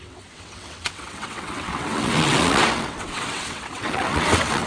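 A large woven plastic tarp rustling as it is lifted and dragged over the ground, with the dried coffee cherries on it sliding and rattling as they are gathered. The noise swells about two seconds in and again near the end, with a sharp tick about a second in.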